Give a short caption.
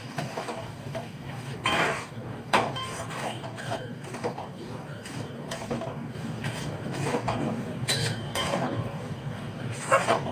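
Metal spatula scraping and knocking against a metal kadhai as diced potatoes coated in dry spices are stirred and turned over.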